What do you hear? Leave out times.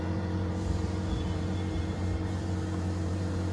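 Steady low electrical hum, a few even tones that hold without change.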